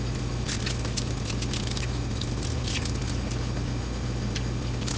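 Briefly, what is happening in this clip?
Scattered small clicks and crackles of hands picking apart boiled crab and shrimp shells on a foil-covered table, over a steady low hum.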